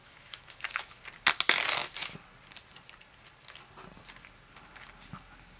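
Clear plastic zip-top bag crinkling and rustling as it is handled and opened. The loudest burst of crinkling comes about one and a half seconds in, with scattered smaller crackles around it.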